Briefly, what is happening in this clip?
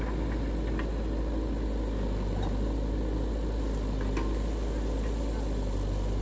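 JCB 3DX backhoe loader's diesel engine running steadily as it digs and loads gravel, with scattered sharp clanks and rattles of the bucket and stones.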